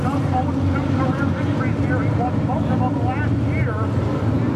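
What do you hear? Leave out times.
Engines of a pack of dirt-track modified race cars running steadily at low speed as the field circles together, with voices heard over them.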